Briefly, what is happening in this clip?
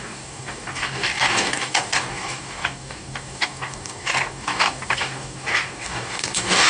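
A cat eating treats off the floor, chewing in short bursts of rapid crunchy clicks with quieter pauses between.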